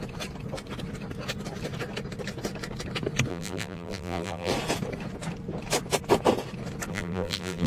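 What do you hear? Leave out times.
Close-miked eating.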